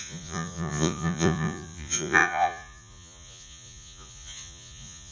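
Melted butter sizzling and foaming in a frying pan. Over the first three seconds a run of clinks and scrapes sounds over the sizzle, then only the steady sizzle is left.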